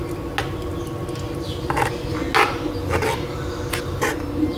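Metal spoon stirring wet salsa in a volcanic-stone molcajete: scattered clinks and scrapes of the spoon against the stone, the loudest about two and a half seconds in, over a faint steady hum.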